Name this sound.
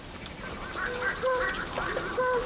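birds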